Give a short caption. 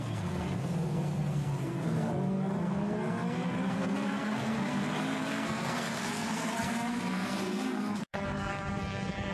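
Several racing cars' engines running hard on the circuit, their pitch rising and falling as they rev and change gear.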